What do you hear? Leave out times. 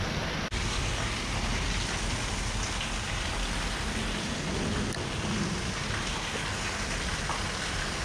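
Steady rain falling: an even hiss with a couple of faint ticks.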